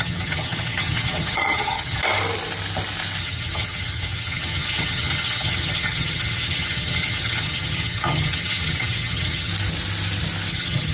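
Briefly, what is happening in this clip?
Chopped red onion sizzling in hot olive oil with minced garlic in a non-stick frying pan as it is dropped in and stirred with a spatula.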